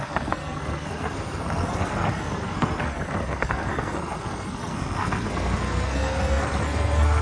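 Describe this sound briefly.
Snowmobile engine running while riding over the snow.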